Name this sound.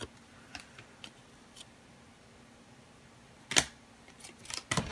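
card pack wrapper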